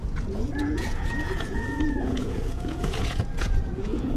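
Doves cooing over and over, with a rooster crowing faintly in the background in roughly the first two-thirds, and a few light clicks of handling.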